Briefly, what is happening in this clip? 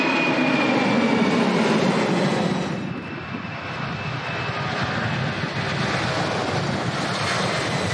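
Boeing 747 jet engines at takeoff thrust passing by: a broad roar with a high fan whine, the pitch sliding down as the aircraft goes past at its loudest.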